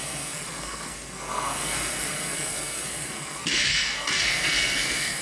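Air rowing machine's fan flywheel whooshing, swelling and fading with each rowing stroke. About three and a half seconds in, a loud bang followed by two smaller knocks.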